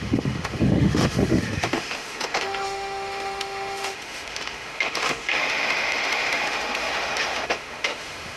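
Canon G-series inkjet printer running a test print: steady motor whines start about two and a half seconds in, two sharp clicks come near the middle, and a higher whirring follows.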